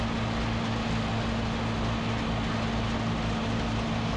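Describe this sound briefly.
Tractor-driven silage blower running steadily, blowing chopped corn silage up the pipe into an upright silo: a loud constant drone over a steady rushing hiss.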